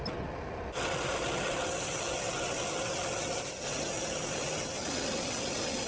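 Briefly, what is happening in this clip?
A loader's engine running steadily with a deep hum as it carries a log.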